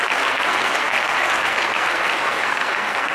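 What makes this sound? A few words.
applause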